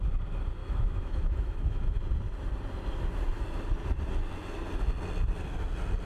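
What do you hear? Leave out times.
Kubota M6040SU tractor's four-cylinder diesel engine running steadily under load as it drives a puddling rotavator through flooded paddy mud.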